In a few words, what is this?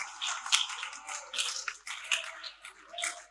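congregation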